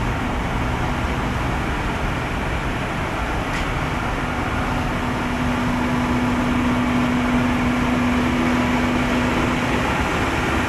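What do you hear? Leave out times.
Tea-processing machinery running with a loud, steady mechanical din and a constant low hum.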